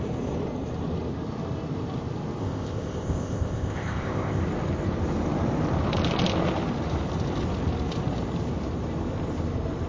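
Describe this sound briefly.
Automatic car wash heard from inside the car.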